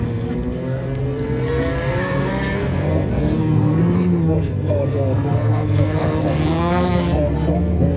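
Several race car engines revving hard through the gears as cars race around the track, their pitches rising and falling over one another.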